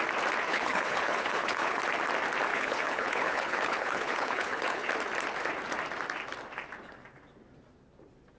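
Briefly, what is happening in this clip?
Audience applauding.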